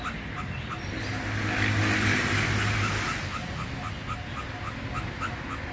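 Treeshrew giving short, sharp calls over and over, about three a second, as if startled by something it has seen. About one and a half seconds in, a louder rushing noise with a low hum rises and fades within two seconds.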